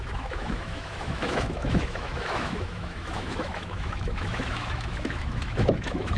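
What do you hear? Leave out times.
Wind rumbling over the microphone aboard a boat at sea, with scattered short knocks and clatter from handling on deck.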